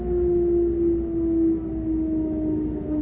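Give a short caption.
Electric train's inverter and traction-motor whine, heard from inside a passenger car.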